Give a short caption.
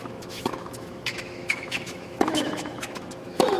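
A baseline tennis rally on a hard court.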